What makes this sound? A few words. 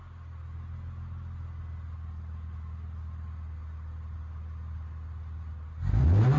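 car exhaust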